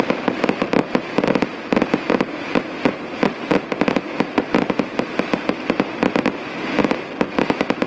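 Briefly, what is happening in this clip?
Fireworks display.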